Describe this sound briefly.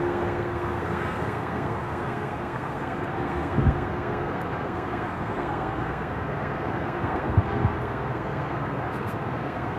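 Distant fireworks booming, about seven miles off.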